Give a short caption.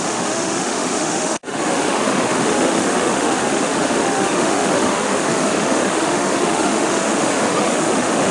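Steady rushing of white water from a river tumbling over a low concrete weir and rocky rapids.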